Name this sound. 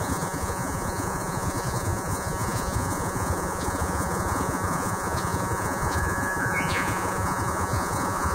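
crow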